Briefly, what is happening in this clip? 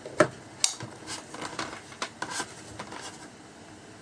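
Plastic clicks and knocks of a KOORUI 22N1 monitor stand being fitted: the stand neck is pushed into its slot on the back of the monitor and the base is attached.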